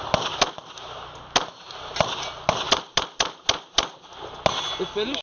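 Springfield XD(M) pistol firing a string of about a dozen shots, in singles and quick pairs, with a pause of about a second near the middle. The sound cuts off suddenly near the end.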